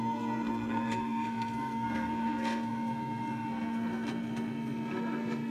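Stepper motor driving a ball screw, running the carriage plate along steel linear guide rails at a steady speed: a constant whine with the running hum of the screw and carriages. The new recirculating-ball linear guide blocks add a little noise that is expected to go as they bed in.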